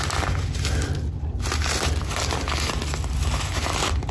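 Plastic baggie of diamond painting drills being handled and crinkled, in irregular bursts of rustling that stop shortly before the end.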